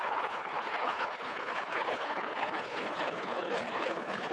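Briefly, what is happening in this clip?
Formation of jet aircraft passing overhead.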